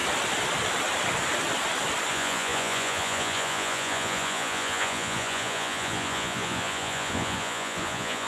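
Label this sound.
stream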